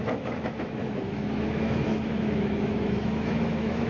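Kato crawler excavator's diesel engine and hydraulics running under load as the bucket digs into and lifts a load of soil, heard from the operator's cab. A steady hum grows stronger about two seconds in.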